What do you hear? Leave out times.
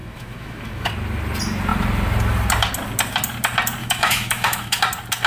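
Light metallic clicks and clinks from small steel kick-starter parts (pinion gear, spring, shaft) handled and seated by hand in a scooter's CVT cover. They come in two busy spells, with quieter gaps between.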